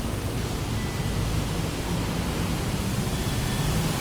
windy night at a terrace, Neuquén, Argentina
neuquén, wind, terrace, airplane, cars
20 January 2012, 22:00